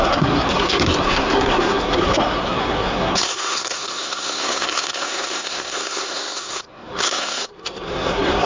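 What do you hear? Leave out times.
Metal roller chain clicking and rattling as it is handled, over a steady hum.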